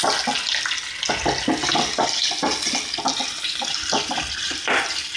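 Sliced onions sizzling in hot oil in a small pan, with frequent crackles and the scrape and tap of a steel spoon stirring them against the pan.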